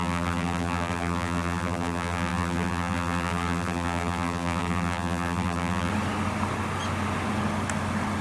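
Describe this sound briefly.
Steady outdoor background noise: an even hiss and rumble with a constant low hum underneath and a few faint ticks.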